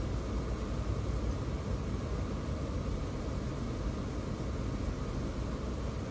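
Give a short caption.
Steady low rumble of a car driving, with engine and tyre road noise.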